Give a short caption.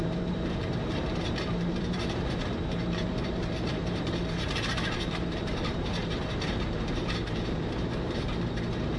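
Electric rack-railway train of the Schynige Platte Railway running steadily downhill on its Riggenbach rack, heard from the driver's cab. It makes a continuous rumble.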